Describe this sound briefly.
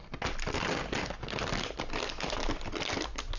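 Clear plastic packaging bag crinkling in repeated bursts as it is opened and handled.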